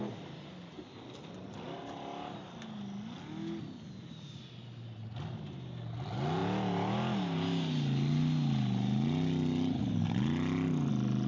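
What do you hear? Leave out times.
Formula Offroad hill-climb buggy's engine revving up and down over and over as the throttle is worked.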